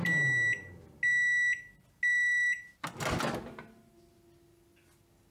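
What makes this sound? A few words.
microwave oven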